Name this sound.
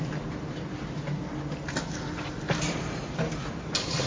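scaffolding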